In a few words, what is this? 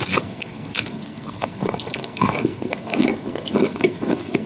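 chewing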